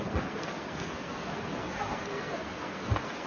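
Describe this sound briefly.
Small sea waves washing against shoreline rocks, a steady rushing wash, with wind buffeting the microphone and a few brief low bumps.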